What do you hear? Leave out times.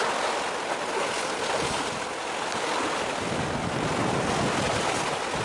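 Wind buffeting the microphone in uneven gusts over a steady rush of sea waves.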